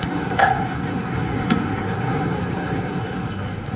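Oil sizzling and bubbling steadily as breaded cutlets deep-fry in a wok. A sharp metal clink comes about half a second in and a lighter one just under two seconds in, from a steel slotted spoon knocking against the pan as the cutlets are lifted out.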